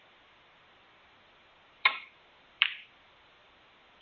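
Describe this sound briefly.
Snooker shot: a sharp click of the cue tip striking the cue ball.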